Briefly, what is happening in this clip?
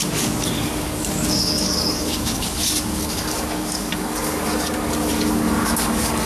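A low steady hum, with birds chirping briefly a few times and scattered light metallic clicks from a small Torx socket tool working on the camshaft adjuster's bolts.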